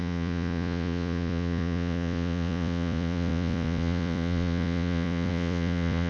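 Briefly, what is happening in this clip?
KTM Duke 390's single-cylinder engine through an Akrapovič racing-line exhaust, under way: the pitch climbs as the bike pulls and drops sharply at several gear changes, about half a dozen times.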